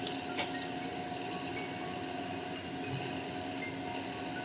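Whole spices (cardamom and cinnamon) sizzling in hot mustard oil in a black iron kadai: a steady crackling hiss with small spits, and one sharp pop about half a second in.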